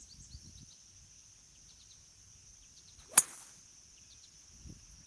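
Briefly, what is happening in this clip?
A golf club strikes a ball off the tee.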